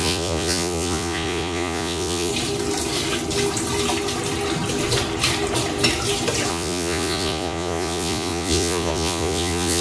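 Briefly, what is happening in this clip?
An egg sizzling in hot oil in a frying pan. The sizzle starts abruptly and goes on steadily with many small crackles and pops, over a steady hum.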